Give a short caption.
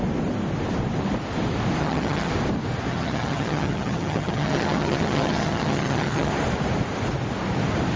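Lake Superior waves breaking and washing over flat rock ledges along the shore, a steady surf wash with no letup. Wind buffets the microphone at the same time.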